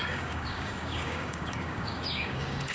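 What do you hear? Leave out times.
Short falling chirps repeated several times, like a bird calling.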